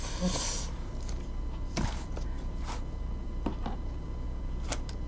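A handful of separate clicks and taps on a computer keyboard and mouse, about six in five seconds with the sharpest about two seconds in, over a steady low electrical hum, with a short rustle near the start.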